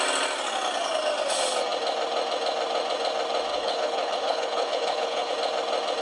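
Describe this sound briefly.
Simulated diesel truck engine sound played by an ESP32-based RC sound controller through the model's speaker, while the controller's shaker motor vibrates the truck.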